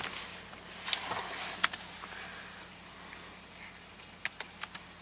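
A few short, sharp clicks of handling equipment, about seven in all, some in quick pairs and a cluster of three near the end, over a low background.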